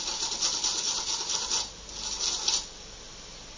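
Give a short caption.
Flux residue being scrubbed off a laptop circuit board around a freshly soldered M.2 SSD connector, in stretches of quick rubbing strokes with short pauses between.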